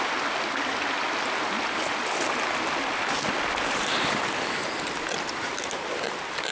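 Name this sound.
dog chewing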